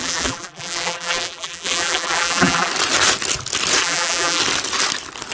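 Plastic bags of diamond-painting drills crinkling and rustling as they are handled, on and off with brief pauses.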